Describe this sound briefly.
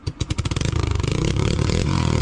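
Yamaha XTZ 125's single-cylinder four-stroke engine.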